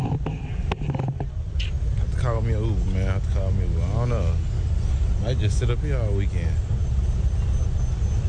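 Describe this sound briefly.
Low steady rumble while riding a long airport escalator, with voices talking indistinctly at intervals over it.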